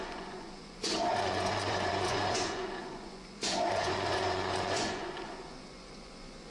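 TV-4 lathe's electric motor and gearing running, then switched off and coasting down. It is started again abruptly twice for about a second and a half each time, winding down after each stop, until only a faint steady hum is left.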